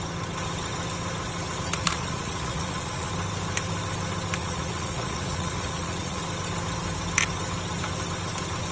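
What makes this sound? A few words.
engine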